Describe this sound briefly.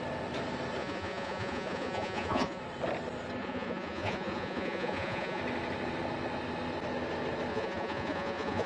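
Kinze Mach Till vertical-tillage implement's wings being moved by hydraulics.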